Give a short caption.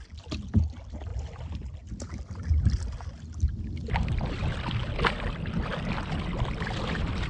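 Rushing water of shallow, rocky river rapids around a canoe, with wind on the microphone.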